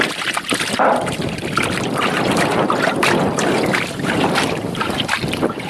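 Water and a load of crucian carp being poured out of a metal tub onto a wire grate, splashing and slapping in a dense, continuous rush with many small knocks.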